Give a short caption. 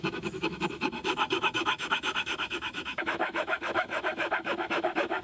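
Round file rasping across wood, cutting traction grooves into a wooden hammer handle.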